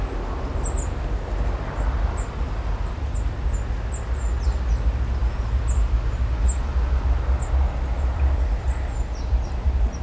Lithuania, Utena, city hum, birds, water
19 January, 15:20